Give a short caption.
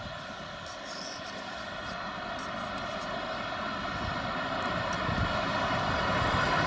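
Electric locomotive hauling a freight train of empty open wagons through a station, a steady whine with several tones growing steadily louder as it comes near.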